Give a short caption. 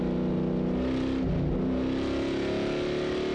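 A race car's engine heard from inside the cockpit, running hard.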